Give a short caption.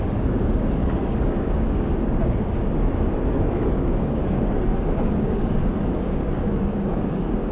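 Steady road and wind rumble of a car driving at highway speed.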